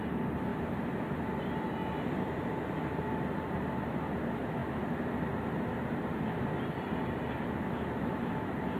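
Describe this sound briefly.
Steady running noise inside a New Flyer transit bus under way: a low hum of engine, drivetrain and road noise, with a faint steady whine.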